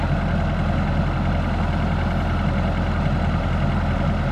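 Yanmar 850 rice combine harvester running as it harvests rice: a steady, unbroken low engine hum.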